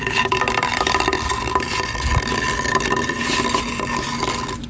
Sound effects > Objects / House appliances
WOODFric-Samsung Galaxy Smartphone, CU Board Scrape On Concrete Nicholas Judy TDC
A wooden board scraping on concrete.
wooden, foley